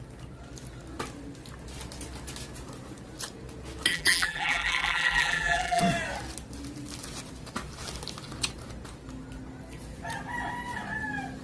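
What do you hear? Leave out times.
A rooster crowing.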